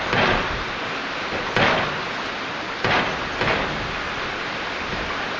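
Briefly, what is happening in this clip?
Heavy rain falling in a steady hiss, with about six brief louder bursts at uneven intervals.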